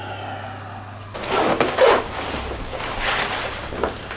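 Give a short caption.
Leather jacket rustling and creaking in uneven bursts as it is pulled on and its collar settled.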